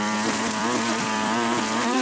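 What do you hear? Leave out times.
Small petrol engine of lawn-care equipment running steadily at working speed. Its pitch wavers.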